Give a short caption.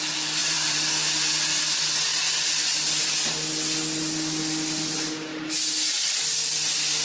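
Hypertherm Powermax 1000 plasma torch cutting 1/2-inch steel plate on a PlasmaCam CNC table: a loud, steady hiss of the arc and air jet with a low hum underneath.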